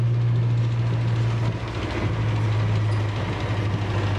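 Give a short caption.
AS90 self-propelled gun's V8 diesel engine running with a steady deep drone as the tracked vehicle drives past.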